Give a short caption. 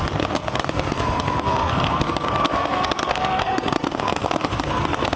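Fireworks display firing continuously: a dense, rapid run of bangs and crackling from aerial shells and comets, with no pause.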